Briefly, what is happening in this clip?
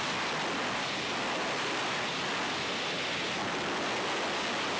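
Loud, steady rush of freefall wind buffeting a skydiver's helmet-mounted camera microphone after exit from the aircraft.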